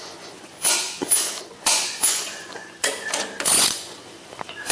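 Click-type torque wrench tightening cylinder head bolts on a V8: sharp metallic clicks about every half second, a short ratcheting rattle near the middle, and another click near the end.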